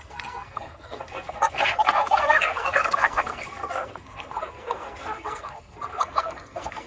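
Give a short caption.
A large flock of feeding hens clucking and squawking together.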